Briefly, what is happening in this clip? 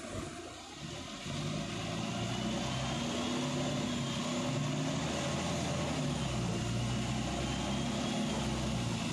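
EGO city bus 99-357 heard from inside its passenger cabin while driving: the engine runs and its pitch rises and falls through the gears, with scattered rattles and clicks from the cabin fittings.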